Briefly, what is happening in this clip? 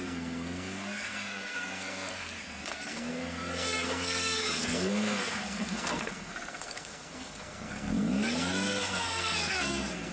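Lifted Suzuki Jimny revving hard in about four bursts as it drives through mud and up a ditch bank, the engine note climbing and dropping back each time.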